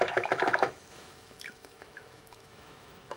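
Paintbrush being rinsed in a water pot, a fast rattle of clicks for about a second, then a few faint taps.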